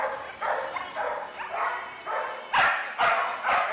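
Dog barking over and over, about two barks a second, louder in the second half.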